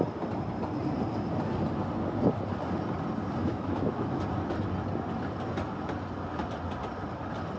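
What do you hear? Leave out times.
Narrow-gauge passenger train rolling slowly past close by, a steady rumble of wheels on rails with a few knocks.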